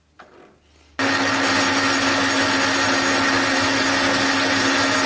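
Metal lathe running, spinning a steel bar between centres driven by a dog for a light test cut. A few faint clicks come first, then a loud steady hum and whine start abruptly about half a second in.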